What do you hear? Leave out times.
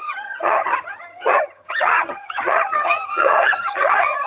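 A team of harnessed sled dogs barking and yelping nonstop, many voices overlapping, keyed up and eager to start their run.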